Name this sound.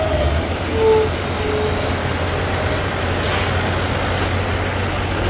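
siren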